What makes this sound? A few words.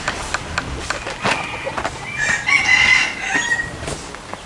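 rooster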